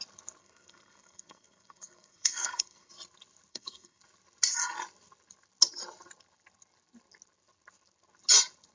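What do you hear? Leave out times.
A spoon stirring and scraping in a metal kadai of simmering fish curry, heard as separate clinks and scrapes with quiet gaps between.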